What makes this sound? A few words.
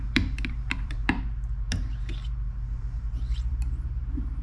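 stirring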